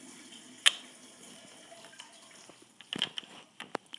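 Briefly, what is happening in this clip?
Small plastic toy figurines handled and set down on a wooden sill, giving a few sharp taps and clicks.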